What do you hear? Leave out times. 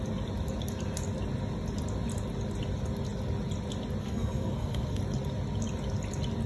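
Tabletop indoor water fountain running, water trickling down its ribbed wall into the basin with a steady splashing.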